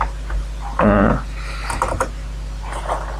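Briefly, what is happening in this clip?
Computer keyboard typing.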